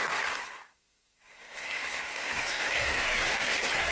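Audience applauding. About a second in the sound cuts out completely for roughly half a second, then the applause comes back softly and builds gradually.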